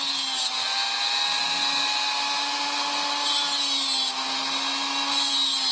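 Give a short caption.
Dremel rotary tool running with a small cut-off disc, grinding into the thin spring steel of a typewriter mainspring to cut a new slot in its shortened end. A steady whine that dips in pitch several times as the disc is pressed into the metal.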